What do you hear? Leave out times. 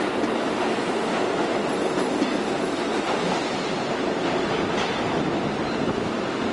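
R44 subway train pulling out of an underground station and running off into the tunnel: a steady, loud rumble and clatter of wheels on rail.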